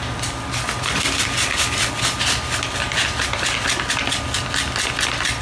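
Small foil packet of grated Parmesan crinkling as the cheese is shaken out of it into a pot: a rapid, irregular ticking and crackling.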